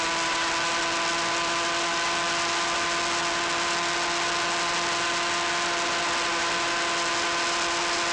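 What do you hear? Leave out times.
Go-Ped GSR25's small two-stroke engine, fitted with a new exhaust pipe, running hard under way.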